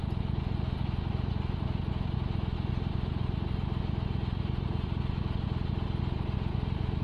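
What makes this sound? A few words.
tractor engine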